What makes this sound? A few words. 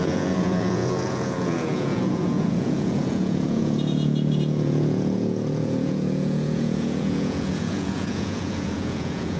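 motorcycle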